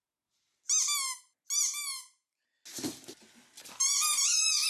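A dog's squeaky ball toy squeaking as it is chewed. There are two short rising-and-falling squeaks about a second apart, a few knocks, then a run of repeated squeaks near the end.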